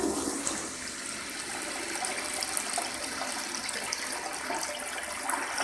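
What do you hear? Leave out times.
Universal Rundle Athens toilet flushed by a Sloan Royal flushometer valve.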